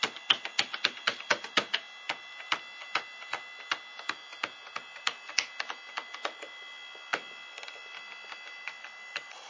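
Computer keyboard keys pressed one after another, several clicks a second at first, then thinning out to scattered single clicks, as keys are tried to eject a stuck CD. Faint steady high tones run underneath and stop near the end.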